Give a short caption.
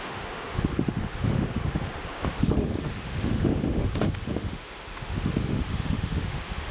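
Steady rush of creek water.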